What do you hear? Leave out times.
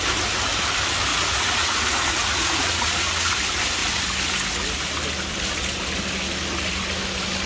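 Staircase waterfall: water cascading down stone steps, running and splashing steadily.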